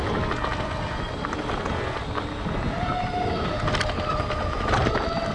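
Mountain bike rolling over a rough trail: wind buffeting the microphone, with tyre noise and sharp rattling clicks from the bike. A faint squeal comes and goes in the second half.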